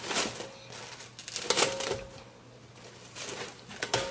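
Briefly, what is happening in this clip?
Plastic cling wrap crinkling in irregular bursts as it is stretched and pressed over a metal mixing bowl.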